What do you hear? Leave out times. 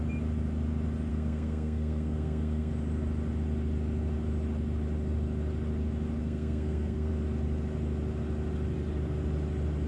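Log truck's diesel engine running steadily as the truck drives, heard from inside the cab as a constant low drone with a stack of engine tones.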